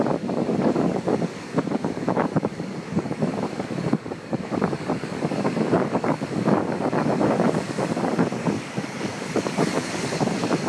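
Wind buffeting the microphone in irregular gusts over the rush of breaking ocean surf.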